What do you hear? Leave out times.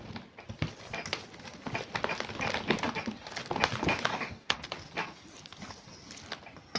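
Red silicone-coated whisk beating a thick batter in a stainless steel bowl.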